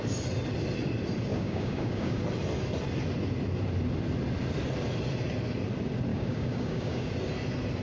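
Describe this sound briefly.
CSX double-stack container freight train rolling past at close range: a steady rumble of cars and wheels on the rails.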